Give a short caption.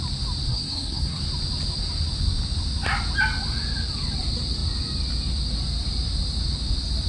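Insects droning steadily at a high, even pitch, with a low rumble underneath. A few faint short chirps come through.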